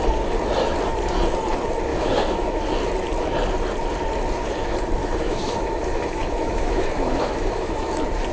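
Electric folding bicycle riding along asphalt: steady wind rush on the microphone and tyre rumble, with a thin steady high whine.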